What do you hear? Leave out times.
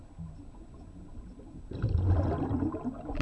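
Scuba diver breathing through a regulator underwater.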